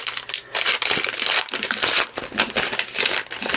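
A 2020 Topps Gypsy Queen hobby pack's wrapper being torn open and crinkled in the hands, a run of crackling rips and crumples.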